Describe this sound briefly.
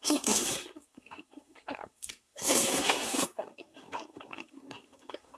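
Close-miked wet chewing of creamy Carbo Buldak fried noodles, full of small sticky mouth clicks.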